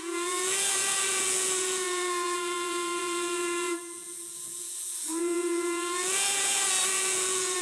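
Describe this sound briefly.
An antique railroad steam whistle on a steam manifold, blown in about five long blasts separated by short pauses. Each blast opens with a quick wobble in pitch, and a steam hiss runs under the whistle.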